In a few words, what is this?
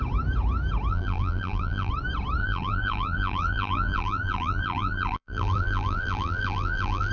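siren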